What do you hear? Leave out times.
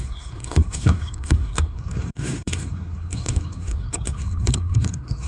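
Dry bamboo leaves and twigs rustling, crackling and snapping, with scraping, as someone works in a bamboo clump to gather a bamboo shoot.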